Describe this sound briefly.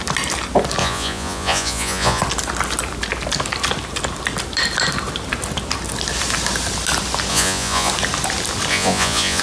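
Shih tzus licking and chewing soft food off a spoon, with faint irregular smacks and clicks, and the spoon now and then tapping or scraping the bowl.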